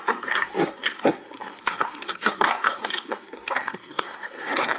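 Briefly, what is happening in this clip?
Layered mixed-berry ice being bitten and chewed: a dense, unbroken run of crunching and crackling as the frozen block breaks up between the teeth.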